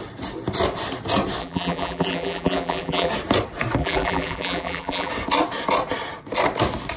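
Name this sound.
cardboard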